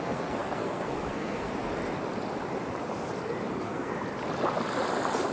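Steady wash of sea surf breaking on a sandy beach, swelling slightly louder about four and a half seconds in.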